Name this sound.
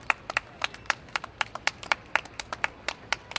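clapping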